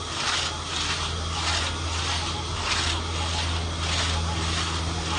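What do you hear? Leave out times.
Two-man crosscut saw pulled back and forth through a log.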